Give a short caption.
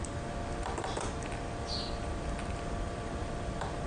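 Scattered clicks of a computer mouse and keyboard in small clusters, from someone working in editing software, over a faint steady hum.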